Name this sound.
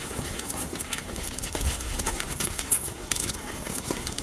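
wagon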